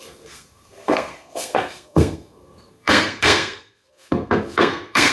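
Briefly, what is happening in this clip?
A mallet knocking laminated wood panels together as a shelf carcass is tapped into its grooves: about a dozen sharp knocks, single or in quick runs of two or three.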